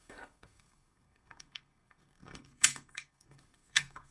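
Clear plastic parts of a scale-model boxer engine kit being handled and fitted together: a soft rustle, a few light ticks, then two sharp plastic clicks, the loudest about three seconds in and the other about four seconds in.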